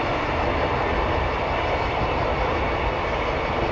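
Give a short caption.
Freight train container wagons rolling past: a steady rolling noise of steel wheels on rail.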